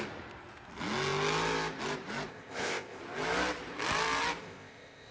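Grave Digger monster truck's engine revving hard in repeated bursts, its pitch climbing and falling several times as the truck turns in the dirt.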